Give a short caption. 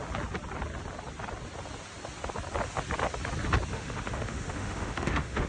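Rough sea churning and breaking into white water alongside a moving ship, with strong wind buffeting the microphone in a constant rush of gusts.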